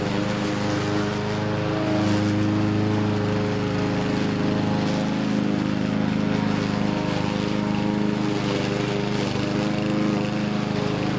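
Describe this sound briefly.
Cub Cadet 21-inch self-propelled mower's 159cc single-cylinder engine running steadily while its blade cuts through foot-and-a-half-tall grass and weeds.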